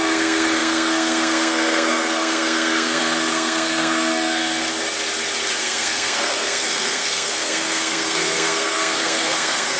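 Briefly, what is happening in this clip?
CNC milling machine cutting aluminium angle under flood coolant: the spindle and stepper-driven axes run with steady whining tones that shift in pitch as the cutter moves, over the hiss of the cut.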